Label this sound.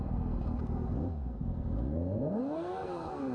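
motorcycle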